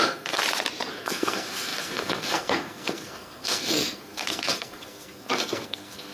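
Hands rustling and shifting items on a cluttered workbench: irregular bursts of crinkling and light knocks as things are moved aside and a half-mask respirator is picked up.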